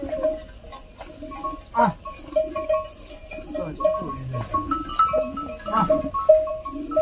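Water buffaloes in a herd, with short notes repeating at a steady pitch and a few falling animal calls about one and a half and five and a half seconds in.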